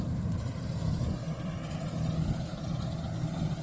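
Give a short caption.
Kartar 4000 combine harvester running steadily as it harvests soybeans, its engine and threshing machinery a continuous low hum.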